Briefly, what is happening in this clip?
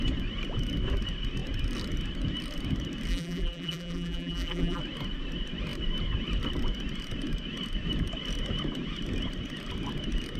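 Steady background noise aboard a small fishing boat at sea: a low rumble and hiss with a thin, steady high whine over it.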